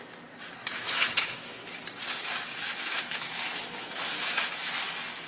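Paper being crumpled and rubbed in the hands, giving an irregular run of crinkles and crackles from about a second in.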